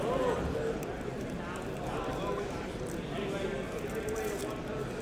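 Indistinct background chatter of voices in a large hall, with light clicks and rustles of trading cards and foil pack wrappers being handled.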